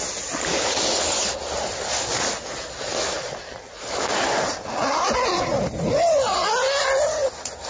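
Nylon tent door rustling and a tent zipper being drawn, in several short swishes. Midway through, a wavering, whistle-like call rises and falls for about two seconds, and a sharp click comes near the end.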